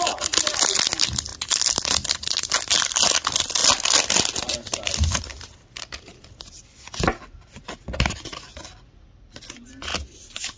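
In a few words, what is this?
plastic packaging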